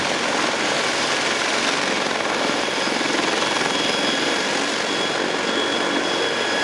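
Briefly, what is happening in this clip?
Sikorsky CH-53K King Stallion heavy-lift helicopter running on the ground, rotors turning, with the noise of its three GE T408 turboshaft engines.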